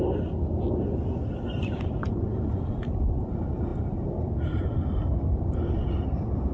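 Wind rumbling on the microphone while walking along a paved road, with a few faint ticks of footsteps and some brief, faint high chirps.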